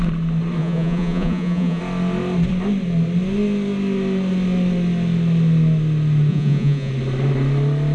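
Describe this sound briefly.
Classic motorcycle engine heard from on board at speed, over a steady hiss. Its note swings repeatedly as the rider closes and opens the throttle.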